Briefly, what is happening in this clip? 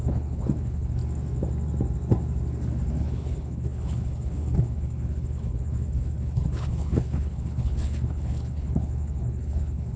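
Sewer jetter hose fed by hand into a drain cleanout pipe, with scattered light scrapes and clicks as the rubber hose rubs against the pipe opening, over a steady low hum.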